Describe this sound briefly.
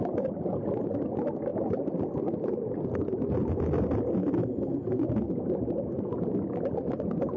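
Steady muffled underwater rumble and gurgle of air bubbling from air-fed sea-walk diving helmets, recorded underwater.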